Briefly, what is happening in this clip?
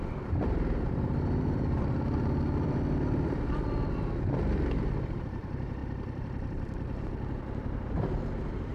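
Yamaha MT-07's parallel-twin engine and exhaust running while riding, the pitch climbing and dropping back as the bike accelerates and slows. Four short sharp cracks stand out along the way.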